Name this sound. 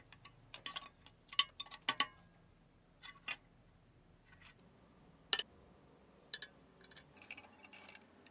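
band saw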